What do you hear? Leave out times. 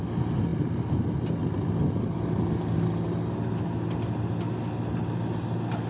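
JCB 3DX backhoe loader's diesel engine running steadily under load while the backhoe arm digs and lifts soil.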